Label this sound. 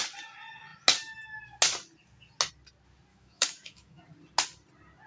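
chopping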